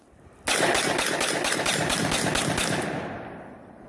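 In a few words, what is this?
shotgun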